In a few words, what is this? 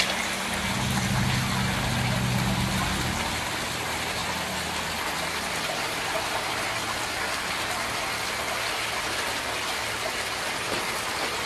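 motor hum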